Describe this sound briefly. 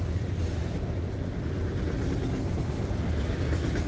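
Loaded autorack freight cars of a BNSF train rolling past on the rails, a steady rumble of wheels on track.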